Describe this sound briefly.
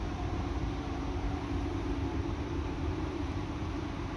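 Steady drone of a paint spray booth's ventilation fans running, with a constant low hum and rumble.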